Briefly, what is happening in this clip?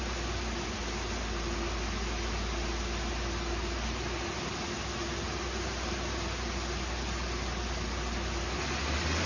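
2012 Mitsubishi Fuso truck's diesel engine running steadily under load on a truck chassis dynamometer, its rear tyres driving the rollers. The deep engine drone steps up and down in pitch a few times as the speed is held.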